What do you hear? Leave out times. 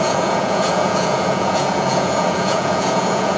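Camshaft grinding machine, its grinding wheel running against the lobes of a turning camshaft: a steady, harsh grinding over a machine hum.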